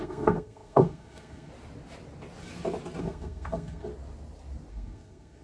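A long, thin wooden rolling pin rubbing and knocking on a wooden pastry board as a sheet of börek dough is rolled out by hand. There is a sharp knock about half a second in.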